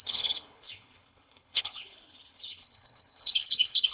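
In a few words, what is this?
goldfinch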